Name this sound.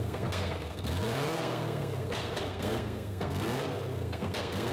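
car engine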